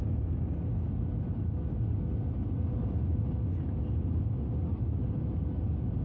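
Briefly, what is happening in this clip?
Airliner cabin noise on final approach, flaps extended: a loud, steady low rumble of engines and airflow with a faint steady hum running through it.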